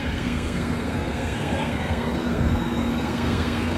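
Steady rumbling roar of airliner noise on the apron at the boarding stairs, with a constant low hum that drops out shortly before the end.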